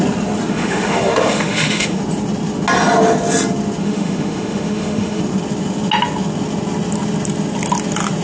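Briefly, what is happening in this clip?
Metal ladle and pot clinking and scraping against each other and against a glass canning jar as hot jelly is ladled into the jar, in irregular bursts of clinks with a few lone knocks later on. A steady low hum runs underneath.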